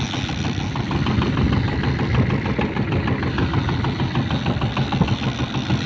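Fishing boat's engine running steadily while trolling, with a fast, even knocking beat.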